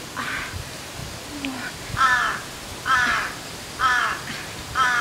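A crow cawing, four calls about a second apart, each dropping in pitch, after a fainter call near the start.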